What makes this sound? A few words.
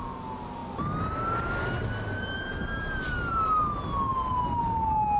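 siren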